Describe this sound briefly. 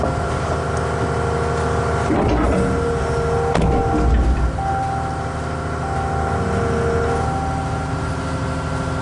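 Komatsu Avance hydraulic excavator's diesel engine running steadily while the boom and bucket are worked.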